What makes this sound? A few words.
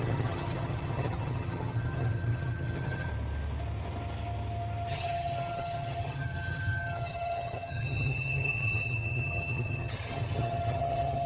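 freight train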